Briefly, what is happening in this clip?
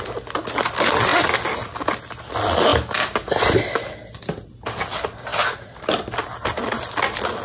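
Paper money and cards being handled.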